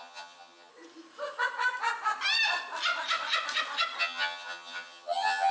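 Actors imitating clucking hens: rapid, high-pitched clucks that grow loud about a second in and come back in a loud burst near the end.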